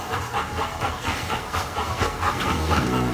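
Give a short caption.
A puppy panting quickly and rhythmically.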